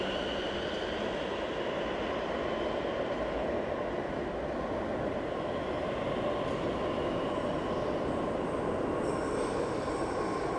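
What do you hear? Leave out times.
Madrid Metro Serie 8400 train running under power: its traction motors whine in a stack of steady tones over a rumble of wheels on rail. The whine climbs in pitch as the train gathers speed.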